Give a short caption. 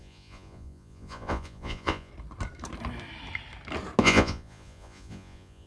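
Irregular clicks and rustling, like things being handled on a workbench.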